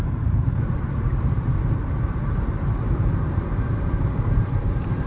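Steady low road and engine noise inside the cabin of a 2012 Nissan Sentra 2.0 cruising at about 60 mph.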